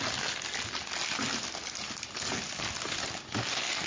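Clear plastic wrapper crinkling and rustling as a coiled telephone handset cord is worked out of it by hand, with a sharper crackle about three and a half seconds in.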